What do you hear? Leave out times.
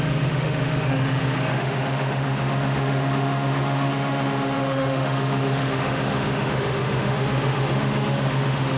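Gravely zero-turn riding mower running steadily with its blades engaged, cutting thick grass. The engine hum holds an even pitch and swells slightly in loudness as the mower moves.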